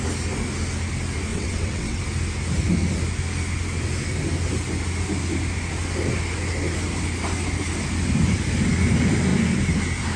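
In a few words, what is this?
machinery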